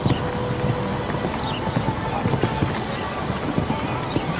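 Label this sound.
horse hooves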